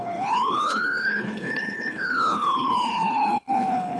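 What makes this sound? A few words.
ambulance siren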